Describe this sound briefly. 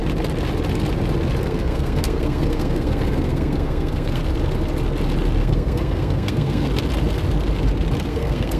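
Heavy rain pelting a car's roof and windshield, heard from inside the cabin as a dense patter of drops.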